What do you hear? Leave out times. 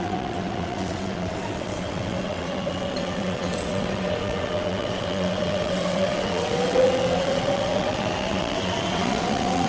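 Madrid Metro train pulling out of the station.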